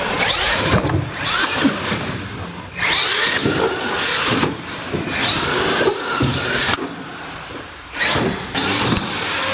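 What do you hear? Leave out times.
Radio-controlled monster truck's electric motors whining in repeated bursts of throttle, the pitch rising and falling, with short pauses between bursts. Tyres and landings on the ramps add occasional knocks.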